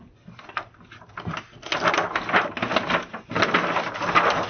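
Plastic tarp rustling and crackling: a few faint crinkles at first, then dense, irregular crackling from about two seconds in.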